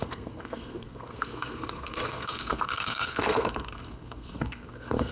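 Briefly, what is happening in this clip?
Shellfish from a seafood boil being cracked and peeled by hand, with chewing: scattered clicks and three louder crackling bursts of shell breaking.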